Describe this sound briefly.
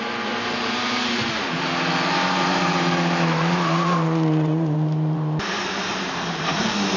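Fiat Seicento Sporting Abarth rally car's small four-cylinder engine run hard at high revs through corners, its pitch dropping and climbing again several times with lifts and gear changes.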